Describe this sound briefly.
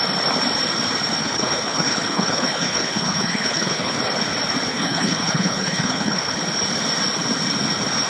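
Sikorsky S-64 Air-Crane firefighting helicopter hovering low over a lake while it draws water through its snorkel. The rotor and turbine engines run steadily, with a thin high turbine whine above the thick rotor noise.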